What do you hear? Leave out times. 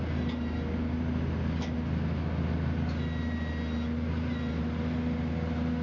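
Caterpillar diesel engines of a slow-moving multi-axle heavy-haul rig, with one Cat in the tractor and one in the rear booster unit, running at a steady drone as the rig passes.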